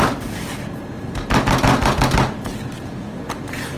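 A hand patting a raw chicken breast into a plate of breadcrumb and oat coating: a quick run of soft pats at the start and another run of four or five pats about one and a half seconds in.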